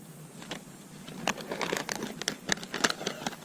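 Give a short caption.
A zipper and the rustle and crinkle of nylon fabric and plastic as hands rummage in a pack on a float tube, coming in several bursts with quieter gaps between.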